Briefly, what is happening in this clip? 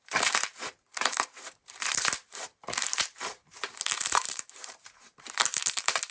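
Fluffy white slime (Slime Japan's Conversation Heart Ice) stretched, folded and pressed by hand, giving crackly, crinkling and tearing sounds.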